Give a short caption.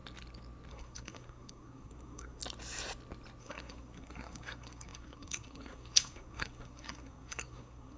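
Close-miked eating sounds of a person chewing spicy rice cakes (tteokbokki) and noodles: wet mouth clicks, smacks and a few slurps, scattered irregularly.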